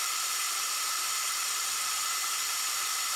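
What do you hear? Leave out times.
A milling machine cutting metal with a freshly resharpened end mill during its test cut, making a steady, loud cutting hiss with a high whine. It runs evenly, a sign that the reground cutter is cutting well.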